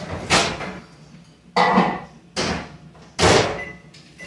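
Four short bangs within about three seconds, the last the loudest.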